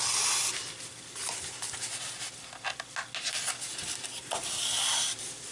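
Hand stitching through scrapbook cardstock: thread drawn through the pierced paper in two soft rasping pulls, one at the start and one about five seconds in, with a few light clicks and taps of the needle and paper between them.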